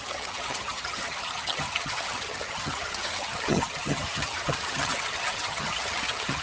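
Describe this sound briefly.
Water rushing and splashing along the hull of a sailboat under way, with wind buffeting the microphone in low gusts, a couple of stronger ones late on.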